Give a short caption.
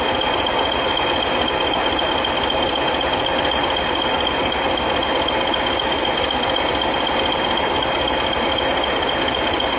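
British Rail diesel locomotive engine idling steadily.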